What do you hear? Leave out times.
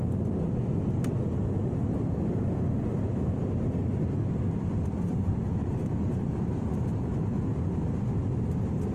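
Steady in-flight cabin noise of an Airbus A320-family jet airliner: engine and airflow noise heard from a window seat as a continuous low rumble.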